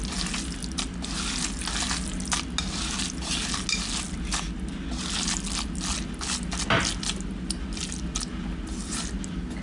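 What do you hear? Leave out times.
Cooked rice being kneaded by hand with fish curry in a clay chatti: soft squelching and rustling.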